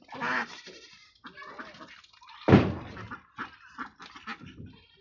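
Domestic ducks feeding at a bowl of muddy water, dabbling and slurping with their bills and giving short quacks. One loud, sharp sound comes about two and a half seconds in.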